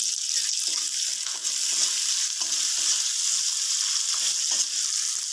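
Sliced onions sizzling in hot oil in a metal kadai, with a steady hiss, as a metal spatula stirs them, scraping and clicking against the pan a few times.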